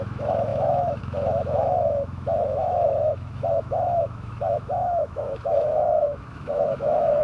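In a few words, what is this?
dove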